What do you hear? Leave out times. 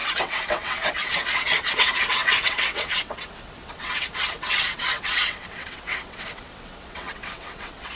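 Sponge ink dauber scrubbed along the edges of a manila file folder, making a rapid run of dry, raspy strokes on the paper.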